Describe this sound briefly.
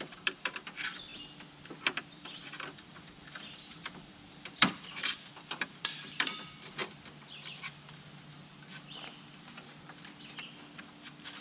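Hard plastic clicking, creaking and knocking as a pickup's plastic grille is worked loose at its corner mounts, its tabs and prong clips pushed in and pried. The clicks come irregularly.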